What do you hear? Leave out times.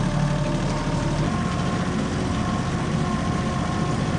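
Pontoon boat's outboard motor running steadily at low speed, a constant low hum.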